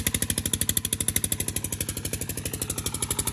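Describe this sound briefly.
Single-cylinder diesel engine of a công nông farm truck running under load as it hauls cassava uphill: a steady, rapid chugging.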